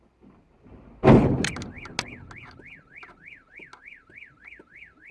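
A loud thud with a few sharp cracks as a light box truck bumps into the parked car, then a car alarm sets off a rapid rising-and-falling warble, about three cycles a second, triggered by the knock.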